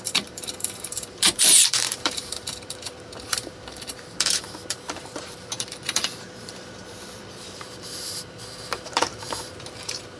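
Scattered clicks and light clinks of an aluminium angle bracket and plastic drag-chain links being handled and fitted against a CNC machine frame, with the loudest clatter about one and a half seconds in.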